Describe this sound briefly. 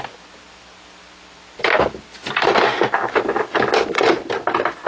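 Hard plastic parts of a toy pinball machine being handled and wiped clean: irregular knocks and clatters of plastic on plastic and on the bench.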